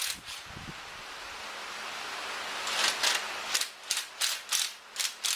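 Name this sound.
ratchet wrench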